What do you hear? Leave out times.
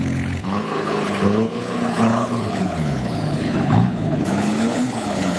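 A 4x4 off-road vehicle's engine running steadily.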